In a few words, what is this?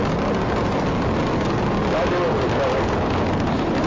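rocket launch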